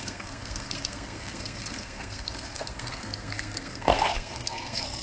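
Kitchen sink faucet running steadily while a sweet potato is rinsed by hand under the stream, with a brief thump about two-thirds of the way through.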